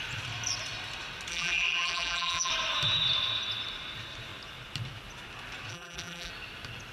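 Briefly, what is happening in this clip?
Volleyballs being hit and bouncing on the court in a large hall: scattered slaps and thuds.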